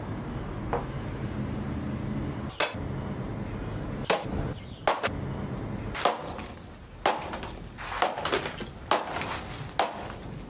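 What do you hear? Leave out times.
A large, heavy forged knife chopping through sticks on a wooden plank.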